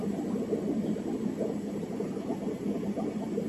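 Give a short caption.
Steady whirring hum of aquarium equipment, air pumps and filters, running without a break.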